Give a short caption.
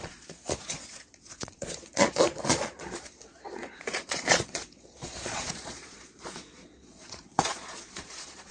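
Cardboard shipping box being opened by hand: packing tape and cardboard tearing, flaps pulled back, and plastic wrapping crinkling, in irregular bursts of ripping and rustling.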